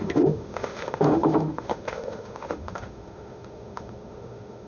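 Handling noise from a plastic tail light housing being moved on a ribbed plastic bed liner: a few short rustles and knocks in the first two seconds, then low room tone.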